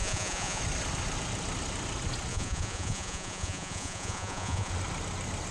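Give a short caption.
2008 Hyundai Sonata's four-cylinder engine idling steadily.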